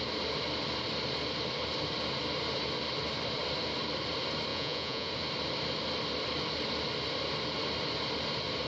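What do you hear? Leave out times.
Steady cabin noise of a Yak-42 airliner in flight, heard from inside the cabin: the whistle of its three rear-mounted Lotarev D-36 turbofans over a constant rush of air, unchanging throughout.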